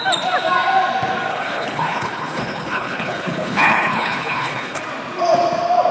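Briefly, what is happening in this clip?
Basketball game in a gym: the ball bouncing on the court among repeated sharp knocks, under continual spectator shouting and chatter, echoing in a large hall.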